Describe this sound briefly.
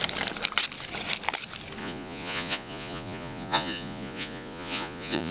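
A table knife and cutlery clinking and scraping against a plate in irregular sharp clicks.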